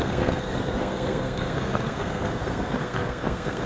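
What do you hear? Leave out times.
Vespa Primavera scooter running at a steady cruising speed on the road, its engine hum mixed with wind rushing over the microphone mounted behind the windshield.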